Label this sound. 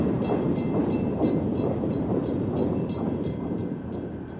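train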